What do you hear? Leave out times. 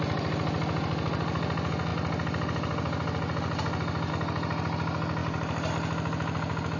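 Single-cylinder diesel engine of a Yanmar two-wheel hand tractor running steadily under load as it tills wet paddy mud.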